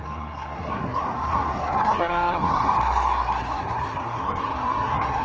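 Toll-road traffic: a steady low rumble with a passing vehicle's whine that swells from about half a second in and fades near the end.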